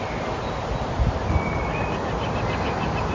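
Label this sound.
bird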